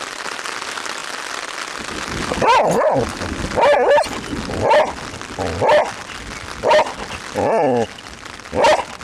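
Border collie barking about once a second, around seven barks in a row starting a few seconds in, over a steady hiss of rain on the tent.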